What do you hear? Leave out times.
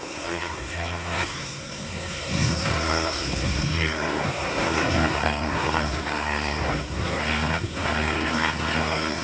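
Electric GAUI Hurricane 550 RC helicopter in flight: the motor and rotors whine with several tones that rise and fall in pitch as it manoeuvres, over a whoosh from the 550 mm main rotor blades that swells and fades.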